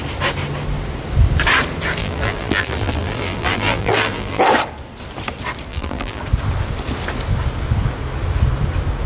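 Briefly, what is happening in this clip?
Husky panting excitedly, with a few short sharp sounds from it.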